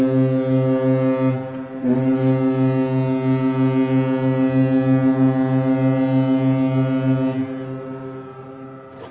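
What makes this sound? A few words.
ship horn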